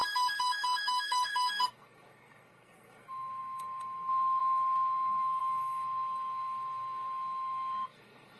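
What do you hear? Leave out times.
NOAA weather radio receiving an Emergency Alert System warning: the last two short warbling data bursts of the SAME header.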